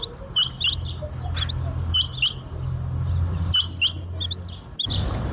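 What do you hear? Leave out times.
Rain quail calling: short, sharp, high-pitched notes in quick clusters, repeated over and over.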